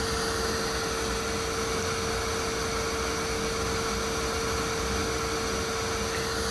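Steady mid-pitched hum over a faint, even hiss, like a small bench fan or electrical equipment running; no distinct handling or tool sounds.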